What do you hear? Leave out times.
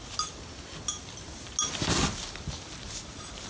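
Marlborough crackle-glazed ceramic tiles giving off scattered faint high ticks and pings as their glaze cracks.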